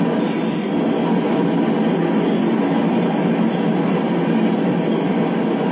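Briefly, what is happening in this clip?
Freight train tank cars rolling past, their steel wheels making a steady noise on the rails.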